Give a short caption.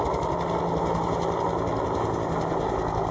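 Two Bell UH-1 Huey helicopters flying past in formation, the beat of their two-bladed main rotors a fast, steady chop.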